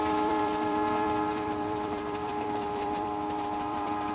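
Train horn sounding one long, steady blast of several notes together, fading slightly near the end, over the low running rumble of the moving train.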